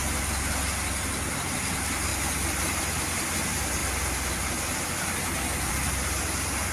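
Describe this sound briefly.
Pritam Singh & Sons wheat thresher running, driven off a Mahindra tractor's PTO while threshing wheat: a steady mechanical drone made of a low hum and a broad hiss.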